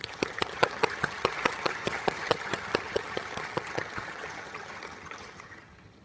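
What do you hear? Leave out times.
Audience applauding in a large theatre.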